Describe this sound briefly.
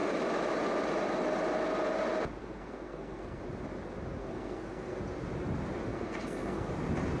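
An electric locomotive runs past at close range with a steady whine.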